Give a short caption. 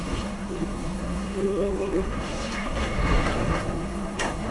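A metal baking sheet and oven rack knocking and scraping as the sheet is slid out of the oven.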